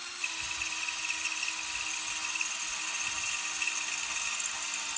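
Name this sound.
drill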